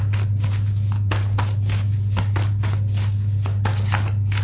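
A deck of tarot cards being shuffled by hand: a run of quick, irregular card flicks and slaps. A steady low hum runs underneath.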